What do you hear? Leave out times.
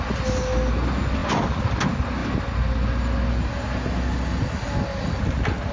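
Caterpillar hydraulic excavator's diesel engine running under load as it swings and dumps a bucket of soil into a dump truck, with a thin hydraulic whine that comes and goes.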